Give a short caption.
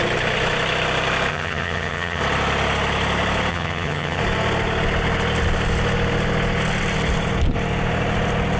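John Deere 3033R compact tractor's three-cylinder diesel engine running steadily.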